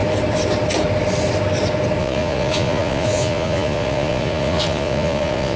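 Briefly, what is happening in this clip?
Close-miked eating with the hands: chewing and wet mouth clicks, and fingers mixing rice on a steel plate, heard as scattered short, sharp clicks over a steady hum.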